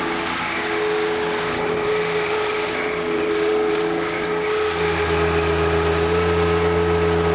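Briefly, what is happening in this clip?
Compact tractor engine running steadily under load as its rear-mounted stump buster blade rips a tree stump and roots out of the ground.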